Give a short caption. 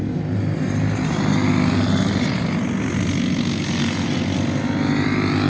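Several racing go-kart engines running at speed.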